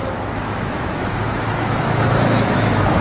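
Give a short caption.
City street ambience: steady traffic noise from cars and scooters.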